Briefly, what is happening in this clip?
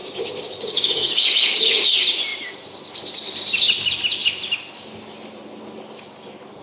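Several songbirds singing.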